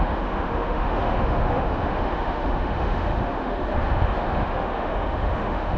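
Steady rumble of highway and truck traffic, an even noise with no distinct events.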